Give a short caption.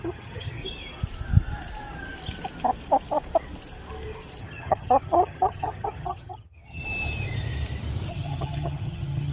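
Outdoor ambience around chickens dust bathing in dry dirt.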